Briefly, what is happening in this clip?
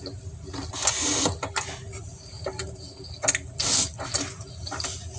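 Wet eating sounds heard close up: irregular chewing, lip smacks and finger-licking clicks of someone eating pizza by hand, over a low steady hum.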